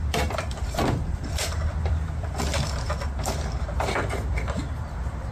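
Scattered light clicks and knocks of hands working at the oil filter on a riding mower's Kohler engine, over a steady low hum.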